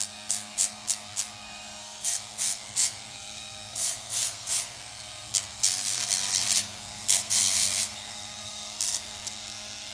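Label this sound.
nail grinder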